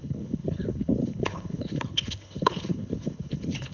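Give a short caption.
Tennis rally on an outdoor hard court: irregular sharp pops of racket strings striking the ball and the ball bouncing, with quick footsteps and shoe scuffs on the court surface.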